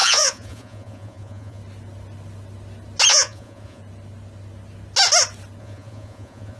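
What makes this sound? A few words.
squeaky toy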